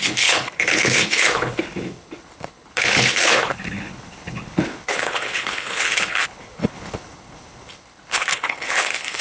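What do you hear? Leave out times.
Plastic packaging crinkling and rustling in several separate bursts.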